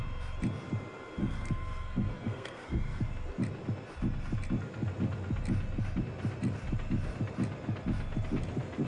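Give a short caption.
Film soundtrack: a low throbbing pulse like a heartbeat over a steady high drone.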